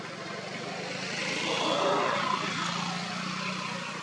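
A motor vehicle passing by, growing louder to a peak about two seconds in, then fading away.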